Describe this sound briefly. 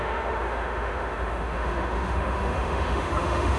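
Diesel freight locomotives, led by a GE ES44AC, pulling a double-stack intermodal train and growing steadily louder as it approaches.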